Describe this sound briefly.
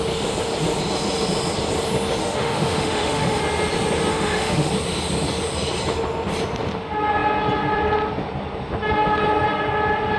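Passenger train running, with steady wheel and track noise heard from an open coach doorway.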